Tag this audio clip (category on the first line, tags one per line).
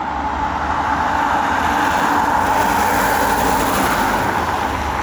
Soundscapes > Urban
Drive-by
field-recording